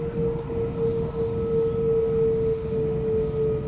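Waratah Series 2 electric train running between stations, heard from inside the carriage: a steady whine from the traction motors, drifting slightly lower in pitch, over the low rumble of the wheels on the track.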